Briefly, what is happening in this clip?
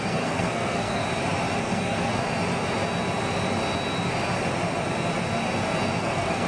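CNC router spindle milling a groove in a wooden sheet as the gantry moves it across the bed: a loud, steady machine noise.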